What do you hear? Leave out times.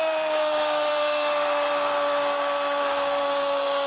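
A Spanish-language football commentator's drawn-out goal call.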